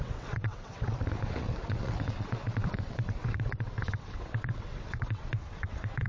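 Wind buffeting the camera microphone in an uneven low rumble, with short crunching footsteps on packed snow scattered through it.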